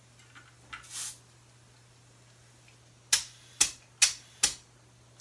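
Compressed-air inflator on a bicycle tyre's Schrader valve: a soft hiss about a second in, then five short, sharp puffs of air roughly half a second apart as the tyre is topped up toward 45 psi.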